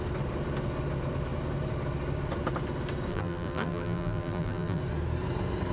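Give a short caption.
Single-engine light aircraft's piston engine and propeller running at low power on the ground, heard from inside the cockpit.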